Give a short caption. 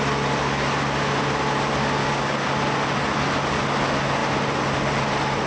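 Straight-piped DAF XF 480 truck engine droning at motorway speed, mixed with steady road and wind noise.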